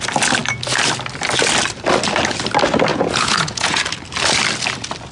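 Hands rummaging through a pile of dirty plastic makeup tubes, bottles and compacts on a wooden deck: irregular rustling, crinkling and light clattering as items are picked up and set down.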